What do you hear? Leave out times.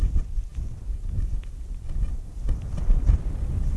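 Wind buffeting the microphone in gusts: a low rumble that swells and drops unevenly.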